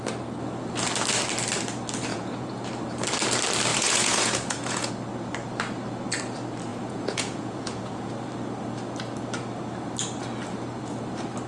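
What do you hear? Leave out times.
Close-up crunchy chewing of a raw red mini sweet pepper with cream cheese.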